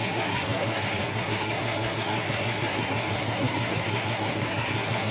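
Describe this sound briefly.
Backhoe's diesel engine idling steadily, heard from inside the cab.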